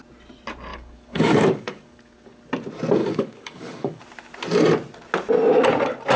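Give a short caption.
Wooden case parts of an old pump organ knocking and scraping in a series of short bursts as a side panel is worked loose and lifted off.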